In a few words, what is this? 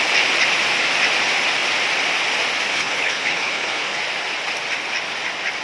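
rain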